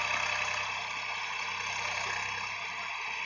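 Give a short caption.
Swaraj 834 XM tractor's three-cylinder diesel engine running steadily under load as it pulls a loaded sand trolley, its rear wheels dug into loose sand.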